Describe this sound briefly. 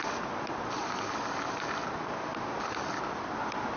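Steady outdoor background noise with scattered sharp ticks at irregular moments and stretches of high hiss that come and go.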